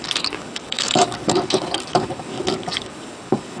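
Small plastic parts of a Transformers Generations Scoop action figure clicking and rattling as it is handled and transformed: a run of small, irregular clicks that is busiest about a second in, with a few single clicks after.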